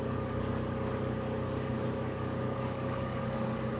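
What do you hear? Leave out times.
Plastic film agglomerator (densifier) for PP/PE film running: a loud, steady machine hum with several steady tones.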